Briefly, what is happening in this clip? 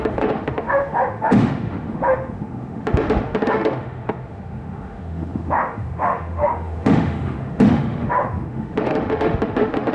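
Aerial fireworks shells bursting, a long irregular string of sharp bangs, some in quick clusters, with crackle between them.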